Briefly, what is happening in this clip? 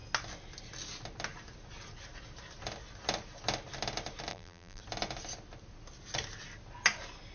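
A spatula scraping and knocking against a wok in irregular clacks while chilli sauce and beaten egg are stirred together.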